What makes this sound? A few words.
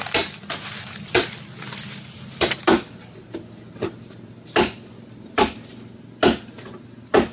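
chopping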